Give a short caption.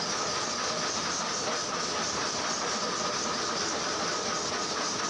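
Several flywheel-driven screw-making machines running together: a loud, steady mechanical clatter with a constant high ringing tone and hiss over it.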